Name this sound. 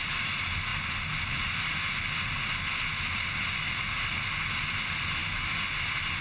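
car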